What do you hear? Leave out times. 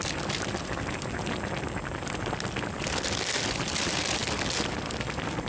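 Pork neck bone stew boiling in a wide cast-iron cauldron-lid pan: a steady bubbling hiss with louder surges.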